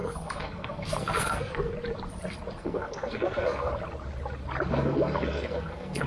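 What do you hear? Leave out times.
Creek water moving.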